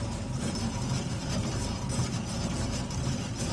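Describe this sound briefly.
Meccano model twin-cylinder steam engine running steadily: the whir and light rattle of its metal strips, rods, crankshaft, flywheel and governor turning, with a faint regular beat.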